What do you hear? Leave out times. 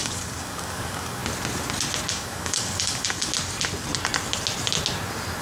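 Marker pen writing on a glass pane: quick clusters of short squeaks and taps as each letter is stroked, with brief pauses between words.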